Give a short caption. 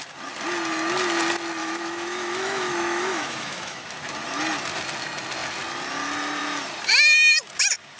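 Truck driving on snowy streets, heard from inside the cab: steady road and engine noise.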